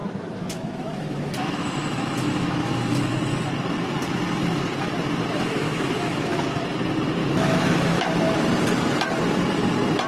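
Steady background street traffic noise, with a few light knocks and clicks.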